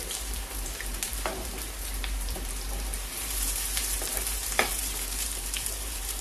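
Oil sizzling steadily around chicken shami kebabs shallow-frying in a pan. A few sharper clicks come from the slotted metal spatula touching the pan, the clearest about four and a half seconds in.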